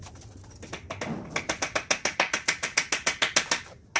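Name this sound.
trowel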